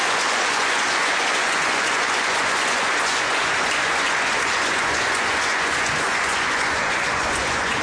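Large audience applauding: a dense, steady wall of clapping.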